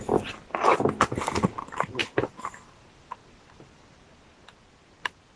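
A hardback picture book handled and turned toward the camera, with a string of faint rustles and small clicks for about three seconds, then near silence broken by two or three faint ticks.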